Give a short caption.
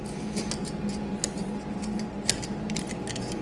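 Razor blade cutting and scraping through grip tape around the brake bolt hole of a scooter deck. It makes irregular small scratches and clicks over a faint steady hum.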